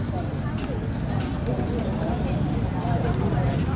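Background chatter of several voices with scattered sharp clicks, typical of inline skates being set down and clacking on the track surface as the skaters shuffle about.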